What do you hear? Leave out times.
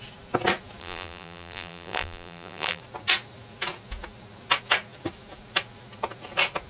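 Thick birch-plywood puzzle pieces clacking as they are set down and fitted together on a plywood table: about twenty sharp wooden clicks and knocks at an uneven pace.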